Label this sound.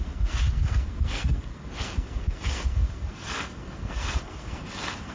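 broom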